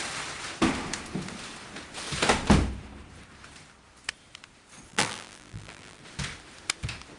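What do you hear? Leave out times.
A wooden door being handled and shut, with scattered knocks, clicks and thuds.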